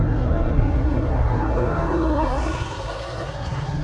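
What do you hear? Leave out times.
Ford Mustang GT's V8 heard from inside the car while driving, loud and steady.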